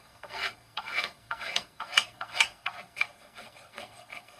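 Spine of a knife blade scraping factory varnish off a wooden axe handle down to bare wood, in quick repeated strokes about two a second.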